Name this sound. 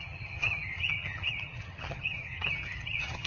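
bird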